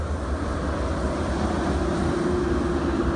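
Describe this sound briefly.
Toll-road traffic: a steady rumble of tyres and engines from passing vehicles.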